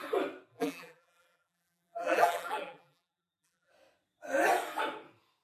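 A man coughing in several harsh bouts: a double cough at the start, then single coughs about two and four and a half seconds in.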